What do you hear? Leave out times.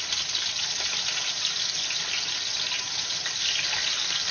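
Chicken gola kababs shallow-frying in hot oil in a pan: a steady sizzle with fine crackling.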